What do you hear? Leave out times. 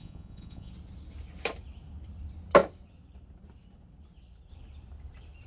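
A few sharp wooden knocks and a short clatter as 2x4 boards and a circular saw are handled on sawhorses, over a low steady hum.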